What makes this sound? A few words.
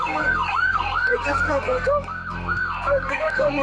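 police siren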